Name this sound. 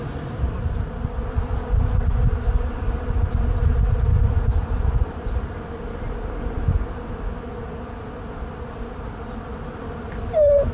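bee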